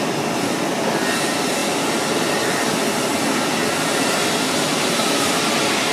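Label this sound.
background rumble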